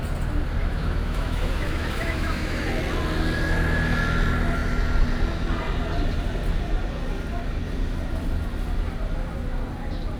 Huaide St., Nantun Dist., Taichung City - Old community
Bird call, Outside the market building, Traffic sound, Old community, Binaural recordings, Sony PCM D100+ Soundman OKM II
Nantun District, Taichung City, Taiwan, 24 September 2017, 10:38